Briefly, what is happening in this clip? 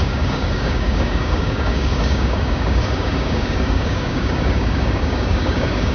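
Freight cars of a long mixed manifest train rolling past at steady speed: a continuous rumble of steel wheels on rail, with occasional clicks over rail joints and a thin high squeal from the wheels underneath.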